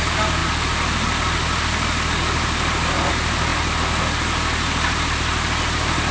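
An engine running steadily at a constant speed, a low even hum with a hissing layer over it.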